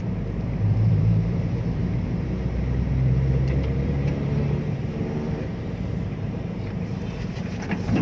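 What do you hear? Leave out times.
Engine of a parked van running at idle, heard from inside the cabin as a steady low hum whose pitch shifts slightly.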